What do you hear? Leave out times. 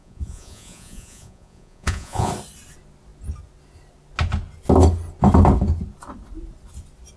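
Sharpening stones and their holder being handled on a guided knife sharpener, with irregular scraping and rubbing and scattered knocks of the stone holder against metal and the table.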